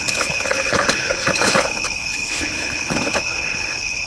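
Steady night chorus of crickets, two high even tones, with irregular small taps and knocks on top, the loudest about a second in and just before the end, from a wet catfish being handled on a wooden dock.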